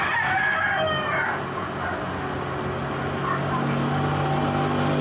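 A rooster crowing, its call trailing off in the first second or so. After that comes a low steady hum that grows slowly louder.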